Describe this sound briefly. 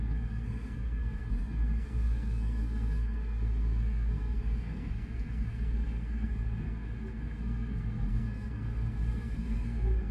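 Sportfishing boat's inboard engines running with a steady low rumble, mixed with wind and rushing sea water.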